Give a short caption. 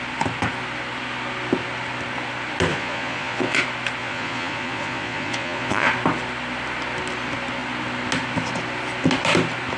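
Redmi Note 5A back cover being prised off with an opening pick and a plastic card worked along the seam: irregular sharp clicks and taps as the cover's clips let go and the tools knock against the case.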